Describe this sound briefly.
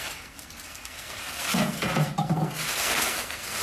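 Clear plastic packaging wrap crinkling and rustling in a cardboard box as a part is unpacked.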